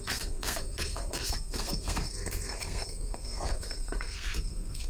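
Tarot cards being shuffled and handled: a string of irregular light clicks and taps. Crickets chirp faintly in the background.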